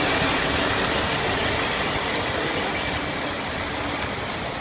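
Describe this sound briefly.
Fire department ladder truck's diesel engine running steadily.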